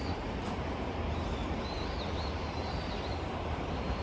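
Steady rush of flowing river water, with a small bird chirping a few times in short, high, arched notes.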